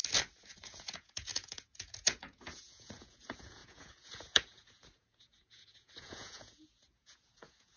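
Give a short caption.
A cardboard parcel being unpacked by hand: paper and cardboard tearing.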